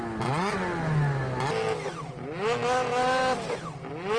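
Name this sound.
snowmobile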